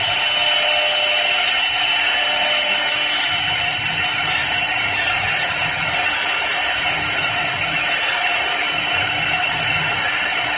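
CNC wood lathe's router spindle running at high speed and carving into a turning wooden baluster: a steady high whine over a hiss of cutting, with a low hum that swells and fades every couple of seconds.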